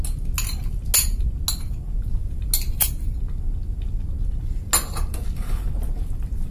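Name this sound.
cooking utensils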